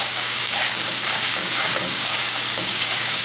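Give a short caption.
Ground pork sausage sizzling as it browns in a nonstick skillet, stirred and broken up with a wooden spatula.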